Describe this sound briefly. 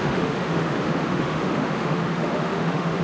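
Shallow river running over rocks and stones, a steady rush of babbling water.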